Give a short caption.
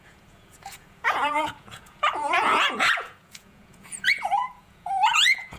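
Indian Spitz puppy crying.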